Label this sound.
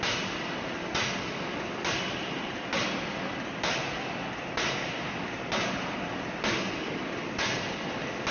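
forging hammer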